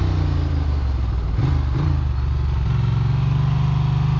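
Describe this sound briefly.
Ducati Monster's V-twin engine pulling a rider along a winding road, its note dropping and climbing again several times with the throttle and gear changes.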